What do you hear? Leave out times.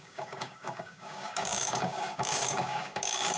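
Socket ratchet wrench cranking the lead screw of a 3D-printed vise under load as it is tightened on a tin can.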